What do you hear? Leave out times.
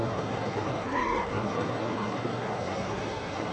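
Steady, loud rushing noise with a fluctuating low rumble.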